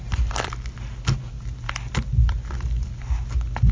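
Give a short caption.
Sticky Rice Krispie slime being poked and squeezed by fingers in its plastic container, giving a stream of irregular crackles, small pops and tearing sounds, with a few louder snaps.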